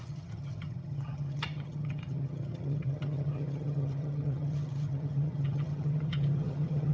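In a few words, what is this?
motor hum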